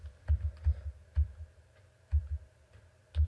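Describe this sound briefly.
Typing on a computer keyboard.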